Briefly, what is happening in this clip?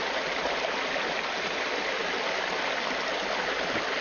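A small waterfall and a rocky stream running, a steady rush and trickle of water.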